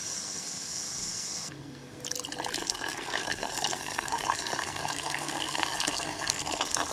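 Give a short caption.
Scattered small clicks and crackles.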